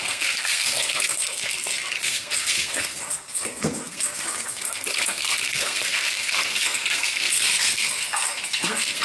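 A Siberian husky and a smaller dog in rough play: constant scuffling and clicking of claws and paws, with short dog vocalisations about three and a half seconds in and again near the end.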